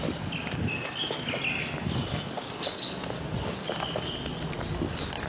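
Footsteps on a concrete path as someone walks, irregular light steps, with short faint chirps in the background.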